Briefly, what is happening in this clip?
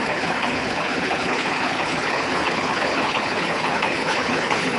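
Dishwasher tablet packing machine running: a steady mechanical clatter and hiss from its conveyors and wrapping section, with a few sharper clicks here and there.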